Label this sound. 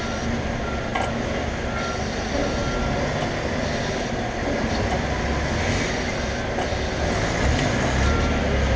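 forklift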